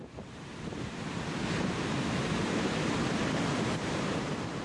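Sea surf breaking and washing on a beach, a steady rushing that rises in over the first second or so, with wind buffeting the microphone.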